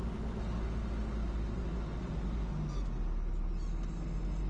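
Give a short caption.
Toyota Land Cruiser BJ73's 13B-T four-cylinder turbo-diesel engine running while the truck drives, over a steady haze of road noise.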